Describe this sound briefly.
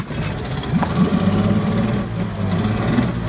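Yamaha-built Mariner 8 hp two-stroke twin-cylinder outboard starting.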